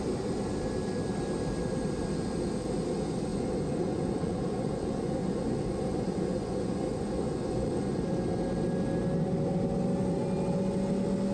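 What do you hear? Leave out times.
Boeing 717's rear-mounted Rolls-Royce BR715 turbofan heard from the cabin while taxiing at low power. It makes a steady, loud rush of engine noise with a low drone that shifts slightly in pitch now and then.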